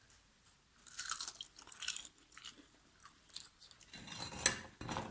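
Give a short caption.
Metal slotted skimmer stirring and lifting syrup-soaked tulumba pastries in a glass baking dish: crisp, sticky crunching in bursts.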